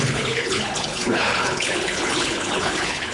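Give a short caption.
Tap water running steadily into a washbasin while a man rinses out his mouth.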